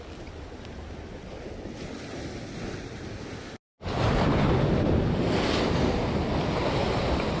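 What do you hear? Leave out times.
Sea surf and wind rushing steadily, with wind on the microphone.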